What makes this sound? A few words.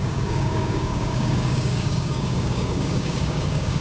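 freight train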